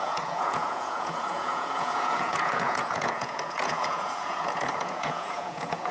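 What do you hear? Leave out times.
Garden-scale model train running along its track: a steady rolling rattle with many quick clicks as the wheels cross rail joints and switches.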